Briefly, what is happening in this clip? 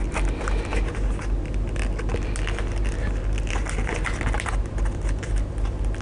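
Clear plastic blister pack being handled and turned over in the hands: faint crinkling and clicking of the plastic.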